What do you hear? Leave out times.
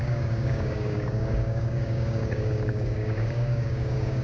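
Ski-Doo Expedition SE snowmobile's 900 ACE Turbo three-cylinder four-stroke engine running under load while riding. Its pitch rises and falls with the throttle.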